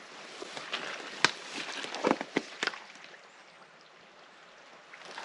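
Footsteps rustling through forest brush and leaves, with a handful of sharp snaps between about one and three seconds in, then quieter rustling.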